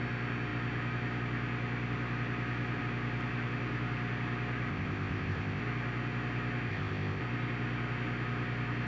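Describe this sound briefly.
Steady low electric hum from running aquarium equipment.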